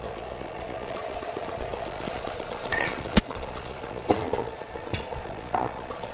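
Stand mixer running steadily, beating a liquid yeast batter, with a few sharp clicks and knocks of utensils and glassware about halfway through.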